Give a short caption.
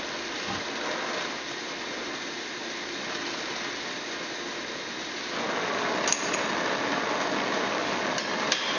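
Oxy-acetylene torch hissing steadily as it heats a steel rivet on a spatula.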